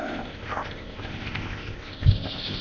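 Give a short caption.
Wild boar and piglets grunting: short low grunts again and again, some overlapping.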